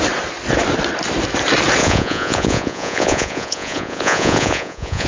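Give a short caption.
Footsteps walking through dry stubble and grass, an irregular run of crackling steps and rustling.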